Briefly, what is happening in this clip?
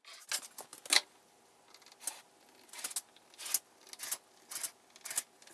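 Workshop handling noises as a wooden board is worked on a wooden workbench: a sharp knock as the board goes down.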